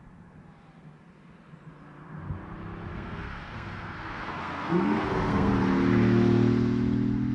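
BMW i8's 1.5-litre turbocharged three-cylinder engine accelerating hard as the car approaches, growing steadily louder with tyre and wind rush. About four and a half seconds in, the engine note sweeps sharply up in pitch and then holds high and steady, before the sound cuts off abruptly.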